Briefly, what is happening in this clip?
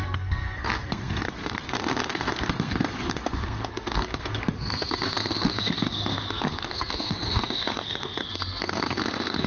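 Fireworks display: a dense, continuous barrage of shell bursts, bangs and crackling.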